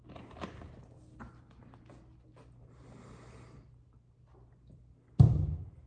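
Soft mouth and breath sounds after a sip of soda, then a single loud thump about five seconds in as the plastic soda bottle is set down on the table.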